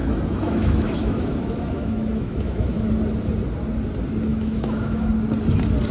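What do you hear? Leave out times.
Boxing sparring in a ring: occasional soft thuds of gloved punches and footwork on the canvas over a steady low hum and indistinct background voices.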